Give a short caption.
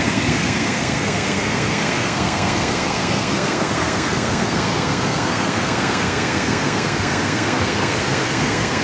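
Steady rushing roar of a tall waterfall, an even noise that holds constant without breaks.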